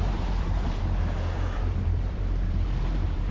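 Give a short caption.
Strong wind buffeting the microphone as a steady low rumble, over the wash of choppy water against a bass boat's hull.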